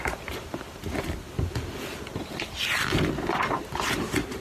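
A paperback picture book being opened and its pages turned: faint paper rustling and small clicks, with a louder flurry of rustles a little past halfway.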